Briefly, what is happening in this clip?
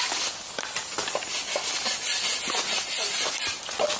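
Footsteps crunching through dry leaf litter and undergrowth on a woodland floor, a run of short scratchy steps.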